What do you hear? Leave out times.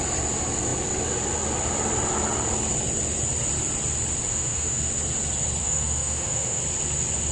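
Steady outdoor background noise.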